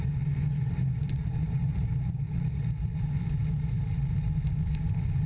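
Wind rumbling on a handlebar-mounted GoPro's microphone as a road bike descends at speed: a loud, steady low rumble with a few faint ticks.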